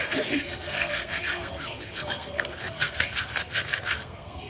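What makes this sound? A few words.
toothbrush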